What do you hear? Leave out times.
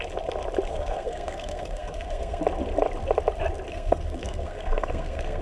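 Muffled underwater sound heard through a GoPro's waterproof housing while snorkeling.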